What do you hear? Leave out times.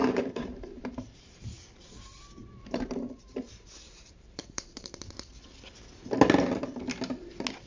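Plastic toy-kitchen pieces (toy fruit, utensils and a small pot with a lid) being handled, set down and knocked against the hollow plastic toy kitchen. The clacks and rattles are irregular, with quieter scraping and rustling between them.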